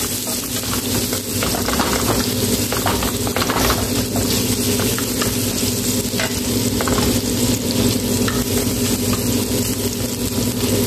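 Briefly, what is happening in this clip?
Julienned ginger frying in olive oil in a frying pan, a steady sizzle, with a wooden spatula stirring and scraping across the pan.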